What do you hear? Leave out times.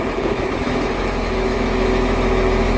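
Scania R 8x4 truck's diesel engine running steadily at idle.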